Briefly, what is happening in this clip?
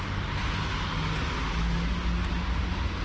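Steady street traffic on wet roads: tyres hissing over the wet surface over a continuous low rumble, with a faint engine hum.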